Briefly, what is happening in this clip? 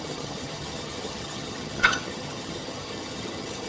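Steel wool rubbing over the steel of a wood lathe banjo and its clamp bar, scrubbing off dirt and burrs. A few sharp metal clicks break in.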